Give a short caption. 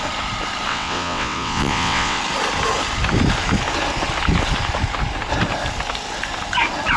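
Wind rumbling on the microphone and footfalls of a runner on a dirt mountain trail.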